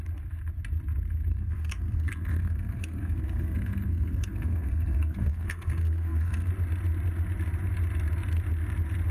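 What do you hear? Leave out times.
Wind rush and road rumble on a bicycle-mounted action camera while riding, a heavy steady low roar with scattered small knocks and rattles from the mount.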